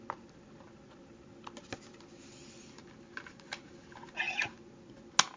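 Scattered light plastic clicks and taps from a toy Dragvisor being handled, with a short rustle about four seconds in and two sharp clicks near the end as a hand presses on the visor, over a faint steady hum.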